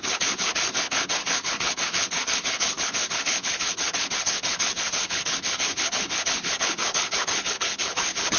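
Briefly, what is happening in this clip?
Sandpaper rubbing down the painted bonnet of a Ford Capri by hand in quick, even back-and-forth strokes.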